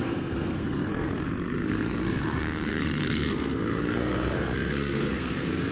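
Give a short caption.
Dirt bike engine running under way, its pitch rising and falling continuously as the throttle opens and closes.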